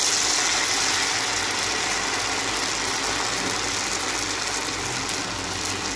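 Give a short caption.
Semolina bonda batter deep-frying in hot oil: a steady loud sizzle that starts as the batter goes into the oil.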